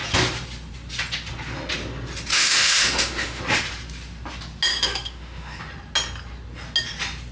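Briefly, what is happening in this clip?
Dishes and cutlery clinking and knocking as a bowl of soup is served and handled.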